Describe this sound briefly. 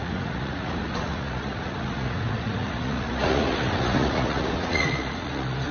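Rear-end loader garbage truck running, its engine and hydraulic bin lifter humming steadily as a wheelie bin is tipped into the hopper.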